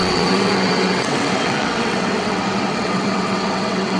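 Electrolux vacuum cleaner, casing opened and circuit board exposed, running steadily: a motor and airflow noise with a low hum and a high whine that fades about a second in.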